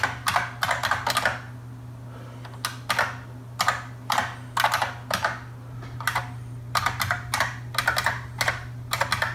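Typing on a computer keyboard in several bursts of quick key clicks with short pauses between them, as an email address and then a password are entered into a login form. A low steady hum runs underneath.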